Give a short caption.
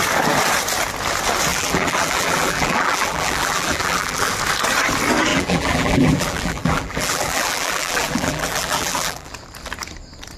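Plastic courier mailer bag crinkling and rustling as it is handled and opened, with many sharp crackles.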